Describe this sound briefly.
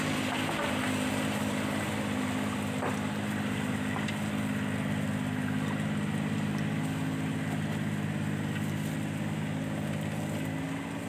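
Hot oil sizzling steadily as banana fritters deep-fry in a large metal wok, over a continuous low hum. A few sharp clicks of a utensil against the wok.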